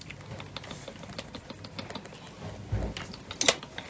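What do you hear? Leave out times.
Many quick, irregular soft clicks and wet ticks from fingers working through a baby vervet monkey's wet fur during a bath.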